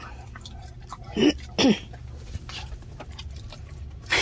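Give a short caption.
Pit bull chewing a chunky meat treat, with soft irregular crunching clicks.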